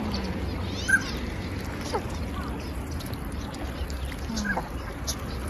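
A few short, soft, falling calls from ducks on the water, about the start, a second in and near the end, over a steady low rumble.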